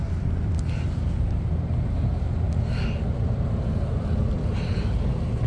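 Steady low rumble of outdoor city ambience, with faint voices of passers-by breaking through twice.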